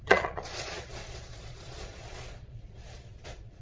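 Plastic bubble wrap rustling and crinkling as a stemmed glass is worked out of it, opening with a sharp crackle. The rustling stops about two and a half seconds in, followed by a few faint clicks.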